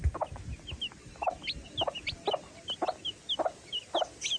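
Domestic chicks peeping in rapid short high chirps while a hen gives low clucks about twice a second.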